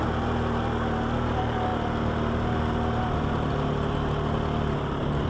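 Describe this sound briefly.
Quad bike engine running steadily under way in low-range gear on a dirt track, with a fainter wavering whine above the engine note.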